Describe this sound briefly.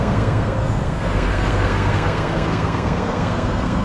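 Steady rush of wind and road noise on the microphone of a camera riding along on a moving bicycle.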